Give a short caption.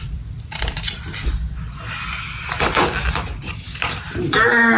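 Picture-book page being turned: paper rustling with a few sharp crackles.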